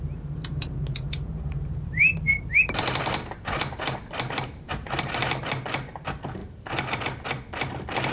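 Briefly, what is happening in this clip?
Electric typewriter being typed on.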